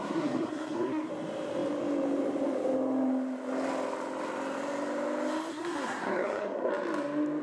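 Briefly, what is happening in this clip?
2017 Aston Martin Vanquish S's V12 engine and exhaust running as the car drives past at low speed and moves away.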